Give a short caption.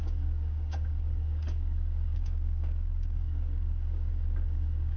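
A fishing boat's engine running steadily as a deep, loud hum, with several sharp knocks and clicks from work on the deck.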